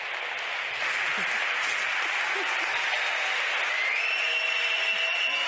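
Audience applauding at the end of a talk, the clapping growing louder about a second in.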